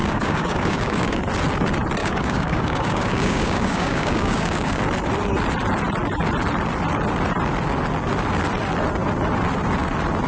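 Steady rush of wind buffeting the microphone of a hand-held phone while riding a two-wheeler, mixed with the vehicle's running engine and road noise.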